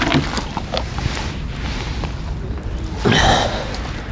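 Light rustling and small clicks of hands working among plastic bait tubs, with one short, loud rush of noise, like a breath or a brush against the microphone, about three seconds in.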